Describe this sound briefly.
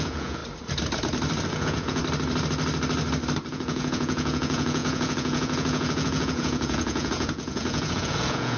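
BMW E36 engine converted to rotary valves.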